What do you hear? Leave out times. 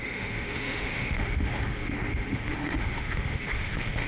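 Center-console fishing boat running at speed through chop: a steady wash of engine, wind and rushing water, with frequent thuds as the hull hits the waves.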